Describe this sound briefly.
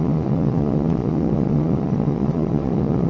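Twin-engine jet airliner's engines at take-off thrust, a steady rumble as it rolls, lifts off and climbs away.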